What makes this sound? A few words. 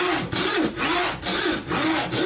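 hand saw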